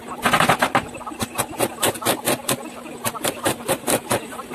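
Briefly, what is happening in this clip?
Stick (arc) welding on a steel door frame: the arc crackles and spits in quick irregular clicks.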